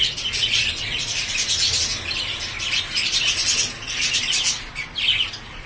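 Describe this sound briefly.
A flock of budgerigars chattering, a dense, continuous twittering of rapid high chirps and squawks.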